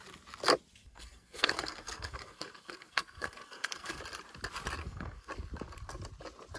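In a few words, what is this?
plastic wrapping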